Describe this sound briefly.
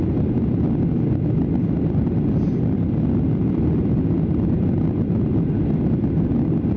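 Steady, loud cabin rumble of a Boeing 737-800 in its climb after takeoff: the CFM56-7B engines and airflow heard from a window seat over the wing, low and even throughout.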